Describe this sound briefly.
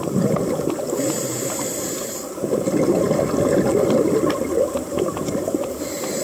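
Scuba diver breathing through a regulator underwater.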